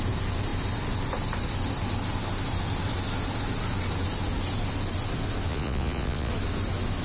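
Steady street background noise, like passing traffic, with a low hum throughout and two faint clicks about a second in.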